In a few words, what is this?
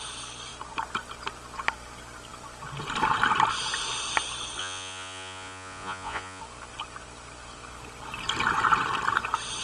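scuba regulator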